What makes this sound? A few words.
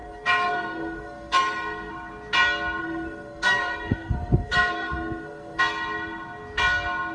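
church bell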